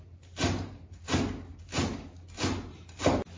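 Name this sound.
cleaver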